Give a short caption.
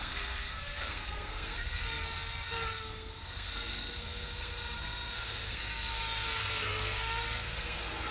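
Radio-controlled model airplane's motor whining faintly overhead, its pitch wavering up and down as the plane manoeuvres and passes, over a low rumble of wind on the microphone.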